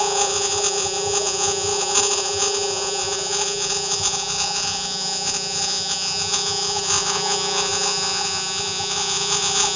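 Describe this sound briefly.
Align T-Rex 500 electric RC helicopter hovering, its motor and main rotor making a steady, high whine.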